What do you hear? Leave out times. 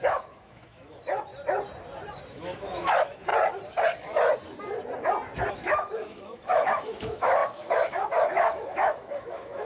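Dogs barking and yipping repeatedly in short, sharp calls.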